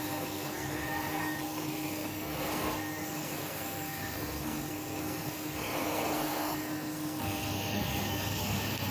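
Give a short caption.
Numatic Henry cylinder vacuum cleaner running steadily as its floor tool is pushed over carpet, sucking up sawdust.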